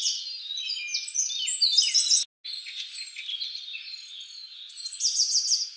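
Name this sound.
animal chorus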